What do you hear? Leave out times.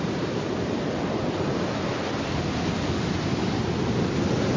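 Ocean surf washing onto a sand beach.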